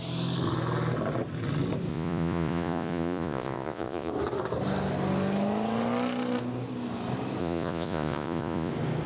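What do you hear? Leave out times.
Prior Design widebody BMW M6 revving and accelerating in several pulls. The engine pitch climbs and falls again and again.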